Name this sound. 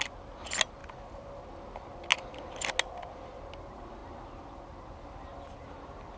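clicks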